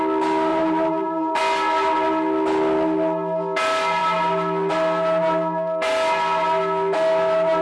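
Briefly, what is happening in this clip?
Church bell cast in 1926, swinging and rung from close by inside its belfry, ringing as the call to mass.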